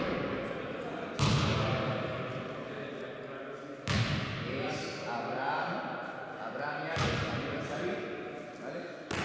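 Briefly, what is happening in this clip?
Basketball bouncing and thudding on a sports-hall court in play, with repeated sharp impacts that ring on in the hall's echo. Indistinct players' voices run underneath.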